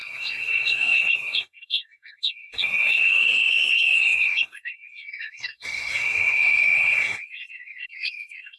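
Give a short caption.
Crested partridge (roul-roul) calling: six long, slightly arched whistles, over a near-continuous run of rapid high chirps, several of the whistles coming with a burst of hiss.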